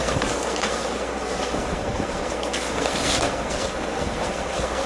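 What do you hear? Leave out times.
Cardboard sheets and small paperboard boxes being handled and set down on a tiled floor.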